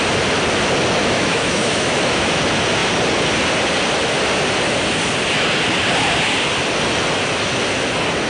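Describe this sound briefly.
Steady rush of freefall wind on a skydiver's camera microphone.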